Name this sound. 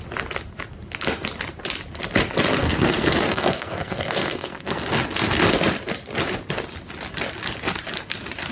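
plastic bag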